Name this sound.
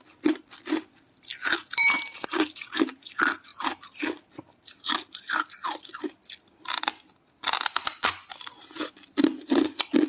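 ice chewing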